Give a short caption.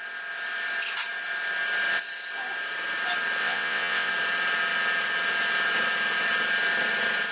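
Wood lathe running with a steady motor whine while a hand-held chisel scrapes across the face of a spinning wooden disc, a dry cutting hiss.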